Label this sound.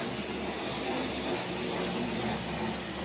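background noise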